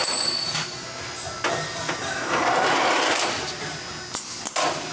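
Automatic tube loader for a Duraturn 1530 lathe cycling. A rush of hissing noise at the start, another swelling and cutting off around three seconds in, then two sharp clacks a few tenths of a second apart.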